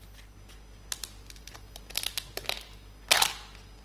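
Clear injection-moulded disposable plastic food container being handled: several sharp clicks and crackles of the thin plastic, the loudest crackle about three-quarters of the way through. A steady low hum runs underneath.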